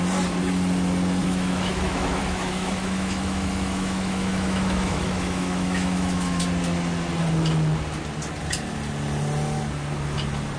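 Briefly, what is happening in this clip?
In-cabin engine note of a BMW Compact race car driven slowly at about 30 mph.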